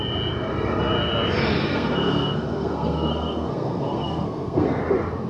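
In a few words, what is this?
train door beeper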